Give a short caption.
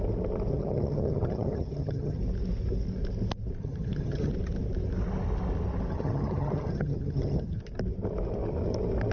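Steady loud rush of wind on the microphone with the rumble of a cyclocross bike being raced over rough off-road ground, easing briefly a few times.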